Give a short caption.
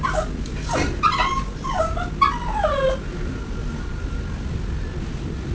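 A dog whimpering and whining in repeated bouts of short cries that fall in pitch.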